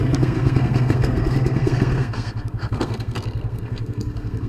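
Motorcycle engine running with a rapid even pulse as the bike rides along. About two seconds in, the throttle is eased off: the engine note drops and gets quieter as the bike slows.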